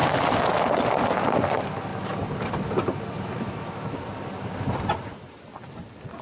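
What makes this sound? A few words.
pickup truck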